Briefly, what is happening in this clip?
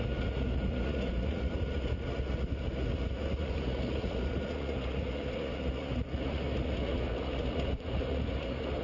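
EZ-GO RXV golf cart driving.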